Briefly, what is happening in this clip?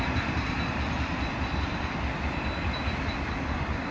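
A train's rumble slowly fading as it draws away along the line.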